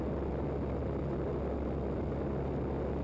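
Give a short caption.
1940 Waco open-cockpit biplane's radial engine and propeller running steadily in cruise flight, with wind rushing over the wing-mounted microphone.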